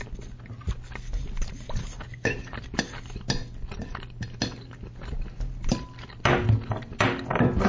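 Cutlery clinking and scraping on a plate of pancakes, in scattered sharp clicks that come thicker and louder near the end.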